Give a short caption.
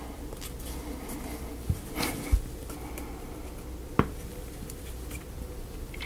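Scattered light clicks and taps of thin wooden model pieces being handled and pressed together, over a steady low hum.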